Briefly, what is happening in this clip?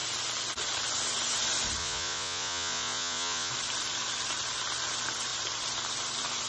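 Chicken leg quarters searing skin-down in hot bacon grease in a skillet: a steady frying sizzle with scattered small pops.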